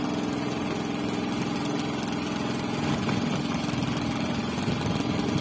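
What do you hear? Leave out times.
A small engine aboard an outrigger fishing boat, running steadily at an even speed with a constant hum.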